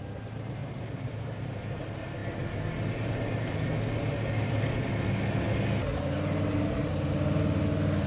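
Off-road truck engine running, growing louder over several seconds, its pitch stepping up about five and a half seconds in.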